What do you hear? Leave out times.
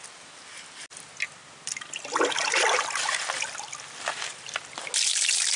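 A few faint handling knocks.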